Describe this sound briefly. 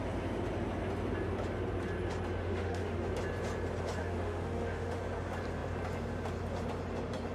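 Diesel locomotive's five-chime K5LA air horn sounding two long blasts, a short one and a long one: the standard grade-crossing signal. It plays over the low rumble of an EMD F40PH passenger locomotive. After the last blast the passenger cars roll past with a steady rumble and wheel clickety-clack.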